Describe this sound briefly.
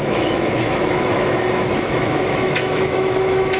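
London Underground D stock train heard from inside a carriage, accelerating to about 35 mph. A steady motor whine rises slowly in pitch over the loud running noise, with occasional clicks from the wheels over rail joints.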